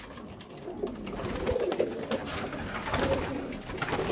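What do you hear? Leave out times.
Tippler pigeons cooing, the coos swelling and fading in low rolling phrases, with a few sharp clicks in between.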